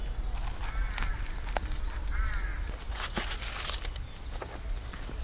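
Outdoor ambience with birds calling in short, separate calls and a few light clicks and rustles. Near the end comes a short puff of breath blown across a book.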